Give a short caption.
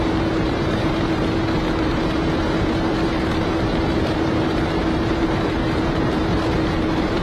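Suzuki GSR250's parallel-twin engine held at steady high revs in sixth gear at about 145 km/h, its note unchanging, under a steady rush of wind noise.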